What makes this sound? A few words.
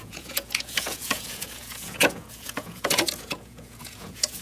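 power tool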